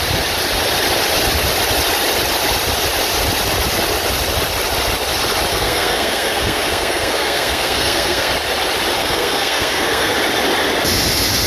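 Small waves washing up a sandy beach in a steady hiss of surf, with wind rumbling on the microphone; the rumble grows stronger about eleven seconds in.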